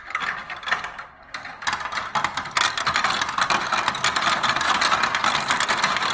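Plastic paddle wheel of a toy marble run spun by hand, giving a fast rattling clatter of many tiny clicks. It comes in short spells at first and runs on unbroken from about one and a half seconds in.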